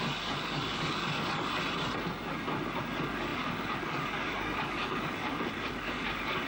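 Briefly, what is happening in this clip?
Steam train passing close.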